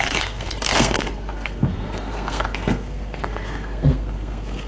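A foil booster-pack wrapper crinkling as it is pulled open, then quieter rustles and small taps as the trading cards are drawn out and handled, with one louder tap about 4 s in.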